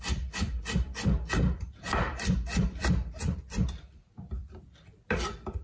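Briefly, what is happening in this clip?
Kitchen knife slicing a carrot on a wooden chopping board: quick repeated cuts, each ending in a knock of the blade on the wood, in runs broken by short pauses.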